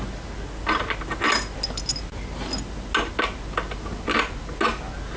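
Irregular light clicks and taps from hands handling a small metal power-supply box with a multi-pin power cord plugged into it.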